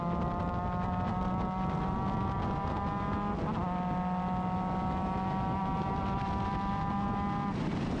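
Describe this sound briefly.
Formula Mazda race car's Mazda rotary engine pulling hard, its pitch climbing steadily.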